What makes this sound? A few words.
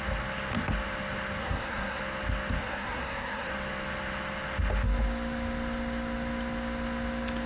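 hum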